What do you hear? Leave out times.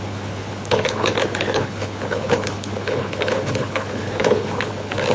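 Numbered wheels of an ABUS Tresor Chain Catena Combo 1385 combination bike lock being turned by hand, giving faint, irregular clicks as they step from number to number while each wheel is felt for its gate.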